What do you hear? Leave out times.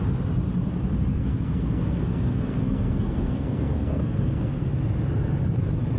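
Motorcycle engine running at a steady pitch while riding, mixed with road and wind noise.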